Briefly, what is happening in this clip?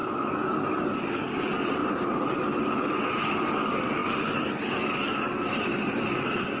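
Propane weed-burning torch running.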